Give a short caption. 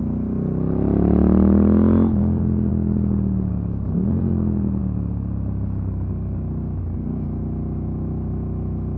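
KTM 890 Duke R's parallel-twin engine through an Akrapovic silencer and Arrow decat pipe, heard from on board while riding: the exhaust note rises in pitch under acceleration several times and drops away sharply each time, between stretches of steadier running.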